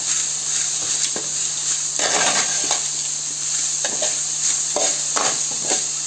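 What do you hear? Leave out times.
Onions and spinach frying with a steady sizzle in a metal pan while a metal spoon stirs them, scraping the pan in a handful of strokes.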